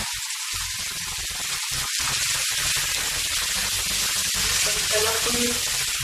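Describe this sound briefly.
Diced bell peppers, carrots, corn and beans sizzling in hot oil in a frying pan as they are stir-fried with a silicone spatula.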